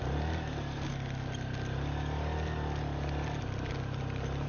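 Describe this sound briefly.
Yamaha motorcycle engine running under load as it climbs a loose rocky trail.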